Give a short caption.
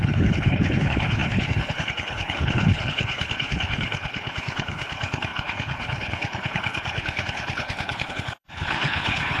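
Two-wheel walking tractor's engine running steadily under load as it ploughs a flooded rice paddy, a fast, even chugging.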